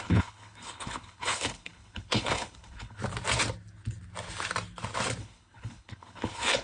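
Paper and cardstock pages of a ring-binder junk journal being turned and riffled by hand: a string of short rustles and page flaps, with a couple of sharper snaps.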